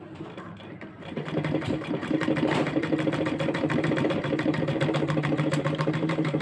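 Black domestic sewing machine stitching fabric: it picks up speed about half a second in, runs with a steady hum and a rapid, even clatter of needle strokes, then slows and stops near the end.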